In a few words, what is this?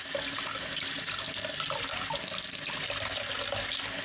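water tap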